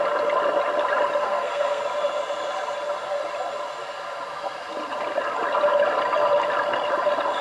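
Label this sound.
scuba bubbles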